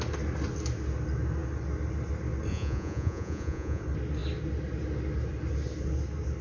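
Evaporative tower air cooler's fan running steadily on low speed, a low rumble heard close to the back of the unit, with a few faint clicks.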